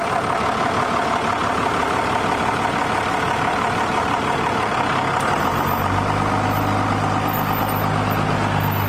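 Second-generation Dodge Ram's diesel engine running at a steady, rhythmic idle, then pulling off under a heavy load of hay bales and coming past close by; its deeper note grows louder from about two-thirds of the way in as the truck nears.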